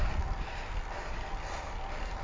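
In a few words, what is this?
wind noise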